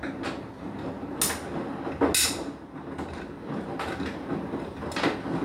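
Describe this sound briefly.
Beko WTK104121W washing machine's drum turning the load during its Anti Allergy wash cycle: irregular knocks and rustles.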